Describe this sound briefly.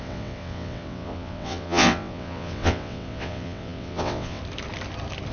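Kitchen utensils and dishes clattering: a handful of sharp clinks and knocks.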